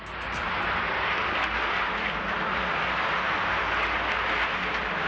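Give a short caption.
Cement mixer running steadily with its drum turning, mixing concrete for the footings.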